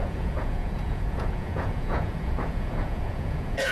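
Cabin sound of a British Rail Class 317 electric multiple unit on the move: a steady low rumble with a few faint clicks. A sudden, short, loud burst of noise comes near the end.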